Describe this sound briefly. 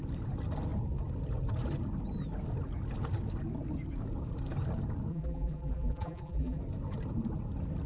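Steady rush of wind buffeting the microphone, with water slapping and splashing against the hull of a small fishing boat on choppy water.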